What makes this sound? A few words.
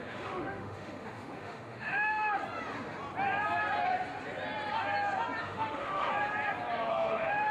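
shouting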